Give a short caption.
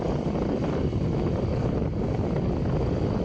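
Steady rumble of a two-wheeler riding along, its engine running under wind rushing over the microphone.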